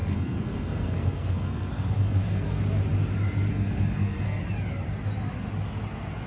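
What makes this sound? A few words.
pressure washer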